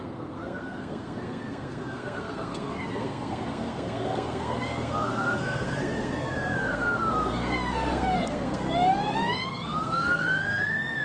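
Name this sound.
ambulance siren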